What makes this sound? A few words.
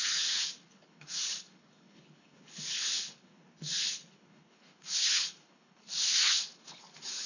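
broom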